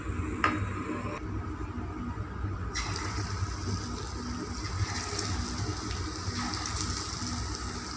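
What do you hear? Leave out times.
Chayote pakoda fritters deep-frying in hot oil in an iron kadai: a steady sizzle full of small crackles.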